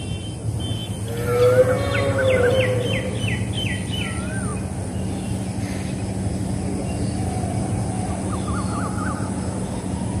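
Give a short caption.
Birds calling.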